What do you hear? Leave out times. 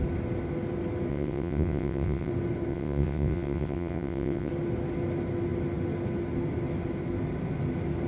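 Jet airliner cabin noise while taxiing: a steady engine hum and rumble with a constant whine on top.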